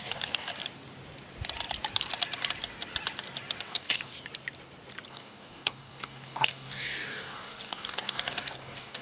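Fishing reel cranking with a rapid run of small clicks. A low steady hum comes in about halfway through.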